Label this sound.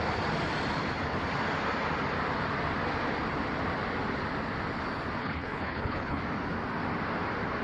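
ambient noise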